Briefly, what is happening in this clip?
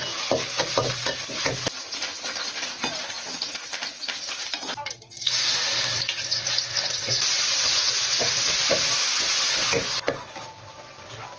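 Food frying in hot oil in a wok with a steady hiss, stirred and scraped with a metal spatula that clicks against the pan.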